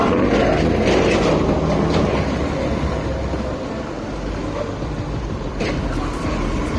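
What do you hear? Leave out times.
Vehicle in motion.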